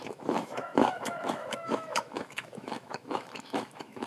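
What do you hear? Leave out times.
A person chewing and biting food close to the microphone.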